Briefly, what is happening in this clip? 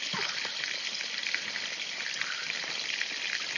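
Food sizzling on a barbecue.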